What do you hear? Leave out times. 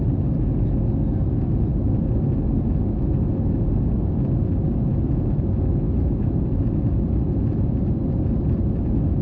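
Airbus A220 cabin noise heard at a window seat beside the wing: the Pratt & Whitney geared turbofan and the airflow make a steady, deep rumble with a faint steady hum, while the jet climbs after takeoff.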